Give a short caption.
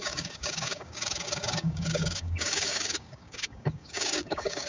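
A stiff-bristle cleaning brush scrubs carved wood, a rough back-and-forth rubbing in runs broken by a few brief pauses. It is working loose the old finish softened by paint stripper.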